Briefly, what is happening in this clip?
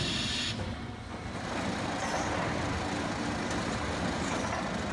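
Palletizing robot cell at work.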